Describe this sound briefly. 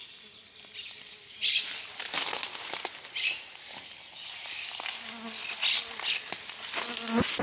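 Insects buzzing in short repeated bursts.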